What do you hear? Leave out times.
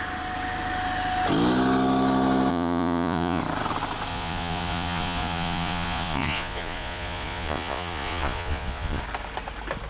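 12-volt electric SUP pump inflating an inflatable paddleboard, running with a steady whine.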